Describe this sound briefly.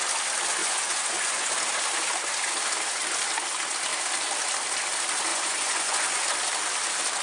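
Steady rain falling, with runoff water pouring and splashing.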